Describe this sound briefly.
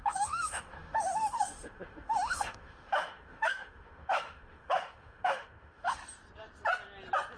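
An excited dog whining in short rising and falling calls.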